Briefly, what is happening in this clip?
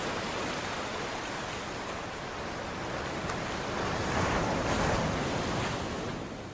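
Ocean surf washing in as a steady rush, with one wave swelling louder.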